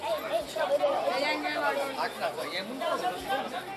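Chatter: several children's voices talking over one another.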